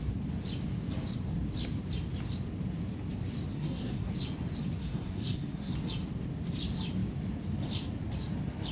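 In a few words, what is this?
bird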